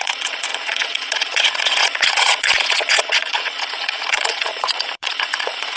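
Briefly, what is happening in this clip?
Rapid, dense clicking and crackling of hands and tools working on the wiring of a four-gang wall socket box, over a faint steady hum.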